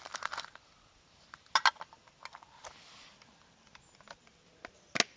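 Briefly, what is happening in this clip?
Small twig fire in a folding metal camp wood stove crackling.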